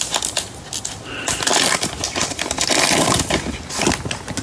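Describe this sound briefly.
A foil trading-card pack (2020 Panini Mosaic football) crinkled and torn open by hand.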